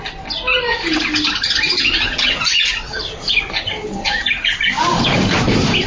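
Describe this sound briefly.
Several canaries chirping and twittering, many short high calls overlapping.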